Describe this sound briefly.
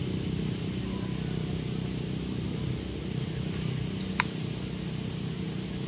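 Low steady rumble of a distant engine, slowly fading, with a few sharp clicks and faint short high chirps.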